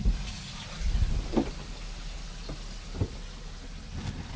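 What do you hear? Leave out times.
Kitchen handling noises.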